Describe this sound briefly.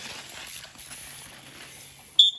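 Downhill mountain bikes rolling past on a dirt trail, tyres crunching and rattling over dirt and roots.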